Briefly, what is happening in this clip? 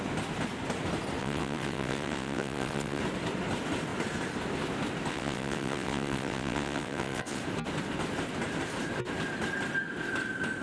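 R62A subway cars on the 1 line pulling out of an elevated station, with a loud steady rumble and clatter of wheels over the rail joints.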